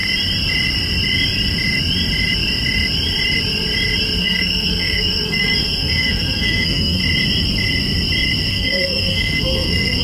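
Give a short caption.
Night insects chorusing.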